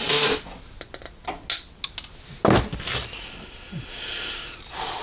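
Sharp clicks and light clatter of wire cutters snipping excess component leads off a freshly soldered circuit board, with a louder knock about two and a half seconds in as the tool is set down on the bench mat.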